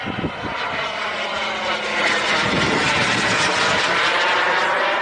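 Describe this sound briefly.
Radio-controlled model jet flying past overhead.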